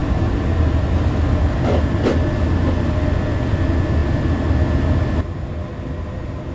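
Steady low machine hum with a faint held whine, like a kitchen fan, and two soft knocks a little after one and a half seconds in. Near the end the hum drops abruptly to a quieter hiss.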